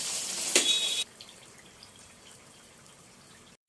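Chicken curry sizzling and bubbling in an aluminium pot while a steel ladle stirs it, with one clank of the ladle against the pot about three-quarters of a second in. About a second in the sound cuts off suddenly, leaving faint room tone.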